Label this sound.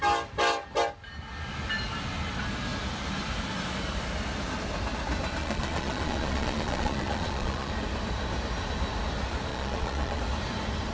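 freight train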